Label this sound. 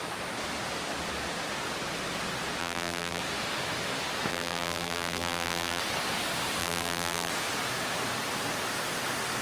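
rushing water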